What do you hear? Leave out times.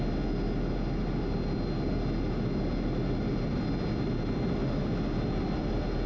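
Helicopter in level flight: its engine and rotors run as a loud, even drone with no change in pitch or level, and a faint thin high whine sits above it.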